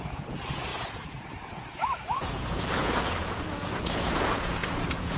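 Motorboat running on the river: wind on the microphone and rushing water over a steady low motor drone, which steps up in level about two and a half seconds in.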